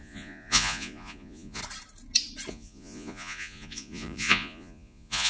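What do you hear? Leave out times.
Wooden pieces of a bone-shaped cat puzzle toy being slid along their grooves and lifted, giving irregular wooden scraping and clicking.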